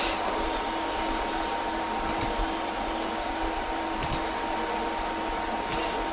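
Computer mouse clicking three times, each a quick pair of clicks a couple of seconds apart, over a steady hiss and a faint high hum.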